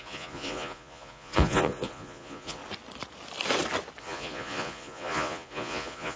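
Footsteps crunching irregularly over the ground, with one sharp knock about one and a half seconds in.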